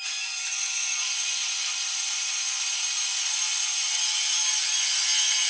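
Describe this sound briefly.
Hand-held power tool running with a steady high whine, in two long stretches.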